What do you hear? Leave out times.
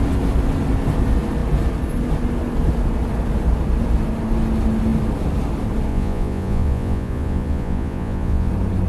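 BMW E36 engine running under way on a race track, heard from inside the cabin over steady road and wind noise. Its note steps and drifts up and down in pitch a few times as the car slows.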